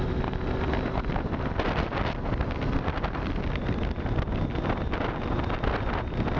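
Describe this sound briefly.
Triumph Street Triple's inline three-cylinder engine running under way, its note rising slowly a few times as it pulls, mixed with heavy wind noise buffeting the helmet or bike-mounted microphone.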